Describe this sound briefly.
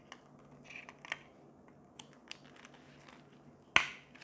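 Hands in leather gloves handling a Godox RC-A5 remote control as batteries are fitted into its compartment and the plastic battery cover is put back on. The sound is irregular sharp plastic clicks and rustling handling noise.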